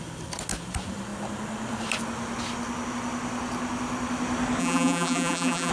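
AC Infinity dual cooling fans switched up from low to high speed: a few sharp clicks about half a second in, then a steady hum that slowly rises in pitch as the rush of air grows louder, cutting off suddenly near the end.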